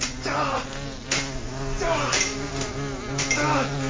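A swarm of hornets buzzing in a steady drone, with several insects flying close past, each one falling in pitch as it goes by.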